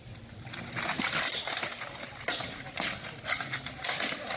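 Steel swords clashing against each other and against plate armour in an armoured fight: a quick run of sharp metallic clanks about a second in, then single clanks with a bright ring about every half second.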